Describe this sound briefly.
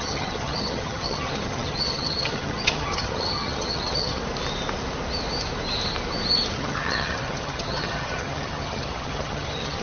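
Stock nature-sound recording of small birds chirping in many short, high calls over a steady background noise.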